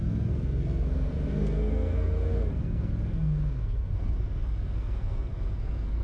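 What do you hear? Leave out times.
1948 Ford's engine heard from inside the cabin while driving.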